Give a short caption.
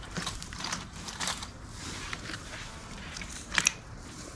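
Small things being handled and rummaged in a plastic crate: light clicks and rustles of a cable and small gadgets.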